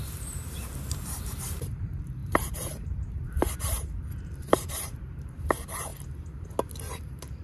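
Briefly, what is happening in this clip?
Large knife cutting raw chicken breast on a wooden cutting board.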